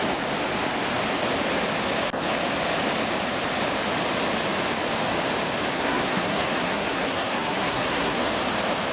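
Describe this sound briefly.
Waterfall and the rocky stream below it rushing steadily, a dense, even sound of falling water.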